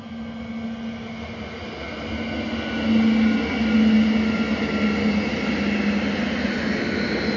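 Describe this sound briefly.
ZSSK class 661 electric multiple unit approaching and running past on the near track.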